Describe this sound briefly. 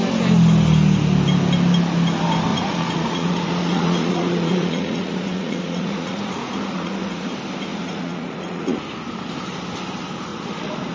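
City street traffic passing a crossing.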